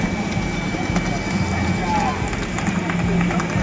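Outdoor crowd background: faint distant voices and chatter with scattered light ticks, over a low steady hum.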